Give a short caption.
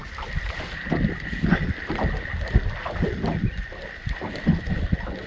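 Wind buffeting the microphone and small waves slapping irregularly against the side of a small fishing boat.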